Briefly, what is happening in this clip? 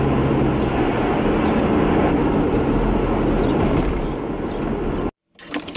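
Car engine and road noise heard from inside the cabin while driving: a loud, steady low rumble and hum.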